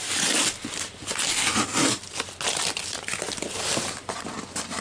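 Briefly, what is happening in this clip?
Packing tape being peeled and ripped off a cardboard box, with the cardboard flaps rustling and crinkling: a long series of irregular tearing rips and rustles.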